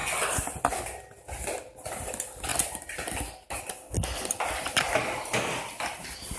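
Footsteps on a tiled floor mixed with rubbing and knocking of a hand-held phone as the person walks: irregular knocks and low thumps, with one louder thump about three and a half seconds in.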